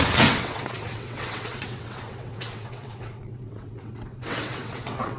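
Clear plastic bag rustling and crinkling as a cat climbs into it and scrambles around inside. The crinkling is loudest at the start, dies down, and flares again about four and a half seconds in, over a low steady hum.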